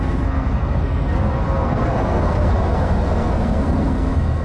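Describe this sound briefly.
Liebherr wheeled excavator driving up onto a lowboy trailer.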